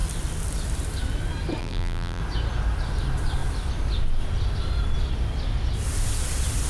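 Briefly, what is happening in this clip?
Broccoli and green beans sizzling in a frying pan, with scattered crackling pops.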